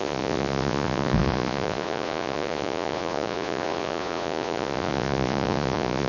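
Creek water rushing steadily through a rocky channel and over small rapids between granite boulders. A single dull thump about one and a half seconds in.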